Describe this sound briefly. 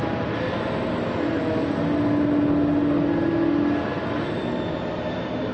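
Machinery of the Liebherr P995 backhoe dredger running steadily, with whining tones that shift in pitch as the boom swings.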